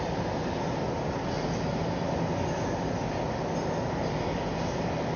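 Steady running noise inside a moving MTR South Island Line S-Train metro car in a tunnel, with a continuous low hum under the rumble of wheels on rail.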